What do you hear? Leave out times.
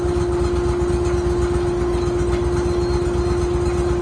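An engine running steadily at a constant speed, with a strong unchanging hum.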